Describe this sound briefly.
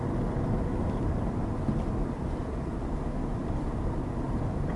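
Car driving through city traffic heard from inside the cabin: a steady engine and road rumble.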